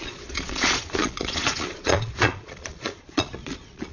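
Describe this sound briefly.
Hands squeezing and pressing thick slime in a glass bowl: a dense run of wet crackling and popping as trapped air bursts out.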